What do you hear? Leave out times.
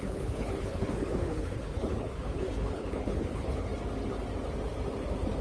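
Steady low rumble of a moving vehicle's engine with running noise, unbroken throughout.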